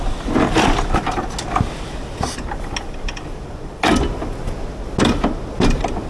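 Folding aluminium entry steps at the back of an Arctic Fox truck camper clanking as they are pulled out and set down: a string of sharp metallic knocks and clicks, several separate clanks.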